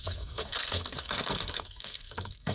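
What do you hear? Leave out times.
Hands splashing and sloshing in shallow muddy water, in irregular bursts.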